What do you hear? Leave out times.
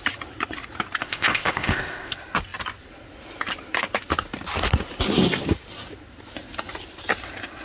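Irregular patter, scuffs and rustling of a baby chinchilla scampering over a fabric playpen floor, in short clusters with brief pauses.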